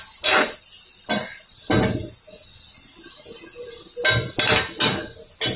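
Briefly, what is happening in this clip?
A slotted metal spoon clinks and knocks irregularly against a metal kadai while stirring the hot oil.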